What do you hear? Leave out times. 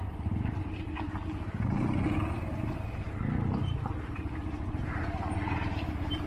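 Yamaha XTZ 125 single-cylinder four-stroke engine running under the rider on a rough dirt trail.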